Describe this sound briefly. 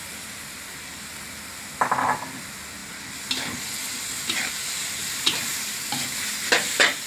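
Sliced bamboo shoots and pork sizzling in a steel wok while a metal spatula stir-fries them.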